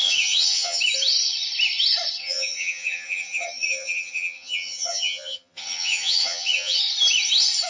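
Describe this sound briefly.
Common cuckoo giving its repeated low two-note call beneath a louder, dense chorus of high-pitched songbird chirps and rising trills.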